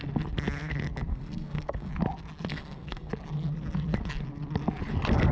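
Giant honey bees (Apis dorsata) buzzing close around the climber, over many small knocks and scrapes of hands and gear against the tree branches, with a louder rustle near the end.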